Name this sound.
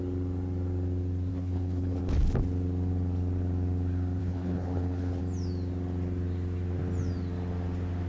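car engine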